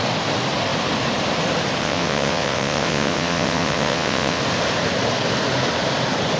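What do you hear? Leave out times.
Small waterfall pouring over rocks into a pool, with the stream running high and fast between boulders after rain. It makes a steady, even rush of water.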